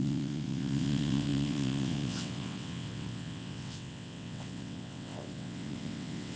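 Rear wheel of a road bike spinning freely on a newly fitted Speed hub and freehub: a steady mechanical buzz from the coasting freehub that grows quieter as the wheel slows.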